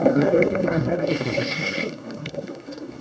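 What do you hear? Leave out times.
Scuba regulator exhaust bubbles from a diver's exhalations, heard underwater.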